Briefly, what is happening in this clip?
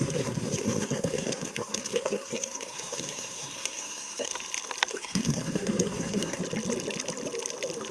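Underwater water noise over a shallow coral reef.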